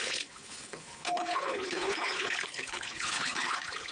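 Water pouring into a metal pot of masala stops shortly in. About a second later a ladle clinks against the pot and starts stirring the watery mixture, which sloshes steadily.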